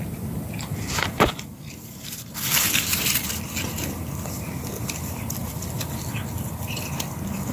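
A cat eating, with faint chewing over a steady low rumble. One sharp click about one and a half seconds in is the loudest sound, followed about a second later by a short rustle.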